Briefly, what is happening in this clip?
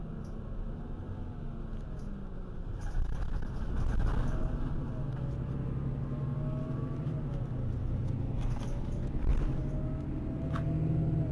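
Mercedes-Benz Citaro city bus under way: the diesel engine and drivetrain pull with a rising whine.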